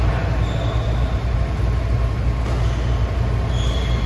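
Steady low rumble of a large indoor badminton hall, with a racket striking a shuttlecock once about two-thirds of the way through and brief high shoe squeaks on the court mat, one near the start and one near the end.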